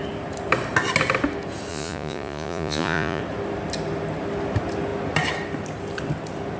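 Wooden chopsticks clicking and scraping against a ceramic bowl as they stir and lift noodles from the soup. There is a quick cluster of clicks about half a second in, then single clicks now and then.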